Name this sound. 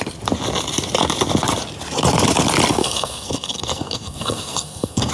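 gum wrapper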